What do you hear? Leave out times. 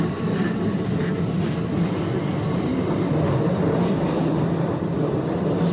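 Keikyu Line electric train passing at close range over the level crossing: a steady rolling rumble of wheels on rail, with scattered sharp clacks as the wheels cross rail joints and the crossing.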